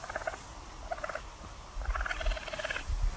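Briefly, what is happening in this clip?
Baby raccoon chittering.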